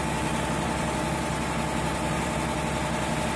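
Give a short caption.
A mobile crane's engine runs steadily, lifting and lowering a sailing yacht on slings. The engine note steps in level and pitch between takes and falls briefly in pitch in the quieter middle part.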